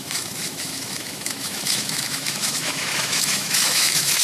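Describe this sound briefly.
Dry fallen leaves and grass crunching and crackling under footsteps in irregular bursts.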